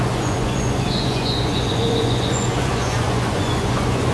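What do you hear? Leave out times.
Honey bees buzzing at a hive entrance: a steady, even hum of many bees flying in and out.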